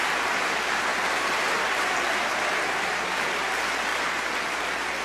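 A large audience applauding steadily, the clapping easing slightly near the end.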